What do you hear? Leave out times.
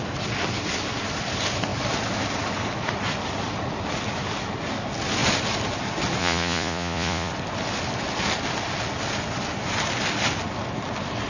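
Wind buffeting the microphone over the wash of waves on the shore.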